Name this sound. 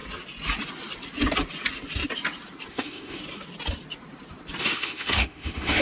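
handling noise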